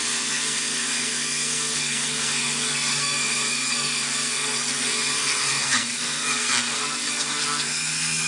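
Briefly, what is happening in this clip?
Handheld rotary tool running a yellow polishing wheel against a bare zinc die-cast toy car body, buffing it with metal polish. A steady motor whir and hum whose pitch shifts a little now and then, over a hiss from the wheel on the metal.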